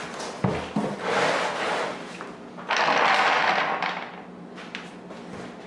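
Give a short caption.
A large cardboard box being handled: several long scraping, rustling passes of cardboard, with a few short knocks.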